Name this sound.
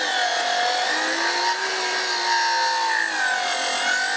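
power saw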